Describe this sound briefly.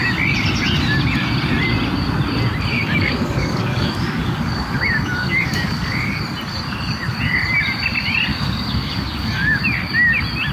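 Small birds chirping on and off in short twittering phrases over a steady low rushing background, with a faint steady high whine throughout.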